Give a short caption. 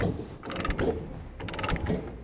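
pewag ratcheting chain load binder being cranked by its handle.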